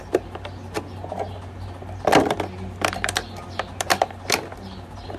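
Scattered sharp clicks and clatter of a metal open-end wrench and a plastic water bottle with its bleed hose being handled as they are taken off a motorcycle brake caliper's bleeder valve, the clicks coming thickest from about halfway on.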